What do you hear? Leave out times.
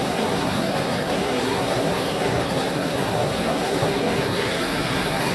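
Land Rover Discovery 3's 2.7-litre V6 diesel engine idling steadily, just after being jump-started from a completely flat battery, heard from under the open bonnet.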